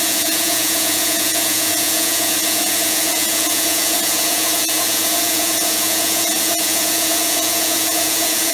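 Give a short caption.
Highland Park core drill cutting through stone with its core bit: a steady whine over a hiss at an even level, with the control opened to half a turn so the bit cuts with a different tone.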